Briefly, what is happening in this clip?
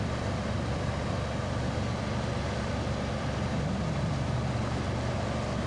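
Steady drone of a towing motor boat's engine running alongside, over a continuous rush of water along the hull and wind on the microphone.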